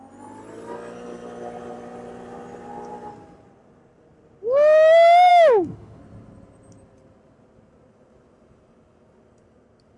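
Can-Am Outlander 850 ATV's V-twin engine pulling under throttle, its pitch rising and then holding steady for about three seconds before the rider backs off. About four and a half seconds in comes a loud whooping yell that rises, holds and then drops sharply in pitch.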